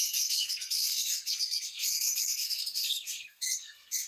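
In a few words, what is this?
lovebird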